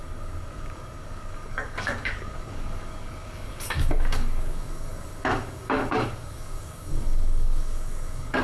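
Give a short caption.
Cumin seeds and cardamom pods tipped from a small bowl into a nonstick frying pan of hot oil, with a scatter of sharp clinks and taps of dishware against the pan.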